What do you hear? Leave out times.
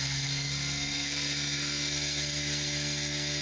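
Supercharged 999cc five-port A-series engine running under load on an engine dynamometer.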